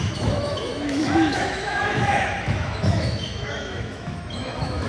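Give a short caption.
A basketball bouncing on a hardwood gym floor, with runs of quick dribbles, under indistinct shouting from players and onlookers. It all echoes in a large gymnasium.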